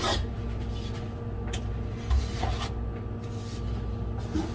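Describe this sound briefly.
Cardboard box and egg trays being handled: rustling and scraping as trays of eggs are lifted out of the box and set on a counter, in a few short bouts with quieter gaps between.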